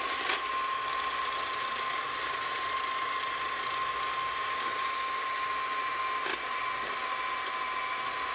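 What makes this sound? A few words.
hand mixer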